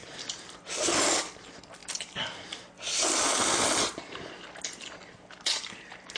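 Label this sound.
noodle slurping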